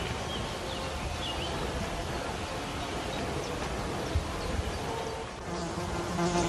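Flies and bees buzzing faintly over a summer meadow, their hum shifting in pitch as they move about.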